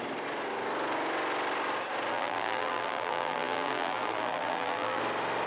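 Vibratory pile hammer running on a steel pile: a loud, steady mechanical buzz that builds over the first second and then holds level, with no separate hammer blows.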